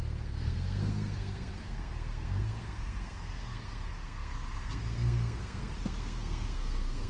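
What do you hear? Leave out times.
Low, steady rumble of an idling vehicle engine, swelling a little several times.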